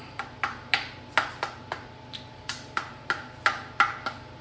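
Rubber mallet tapping the VTEC rocker assembly down onto its guide pins on a Honda cylinder head: a string of light, sharp knocks, about three a second and unevenly spaced.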